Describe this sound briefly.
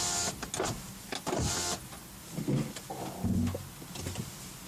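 Steady road and tyre noise with engine hum, heard from inside a moving car on a motorway.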